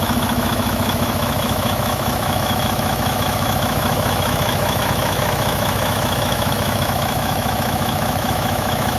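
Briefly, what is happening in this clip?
Detroit DD15 inline-six diesel engine idling steadily just after a start. This is an engine that the owner diagnoses with high blow-by pressure from a compression leak past damaged piston rings.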